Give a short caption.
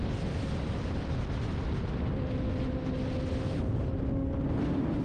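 Sportbike engine running at steady cruising revs under heavy wind rush on the camera's microphone.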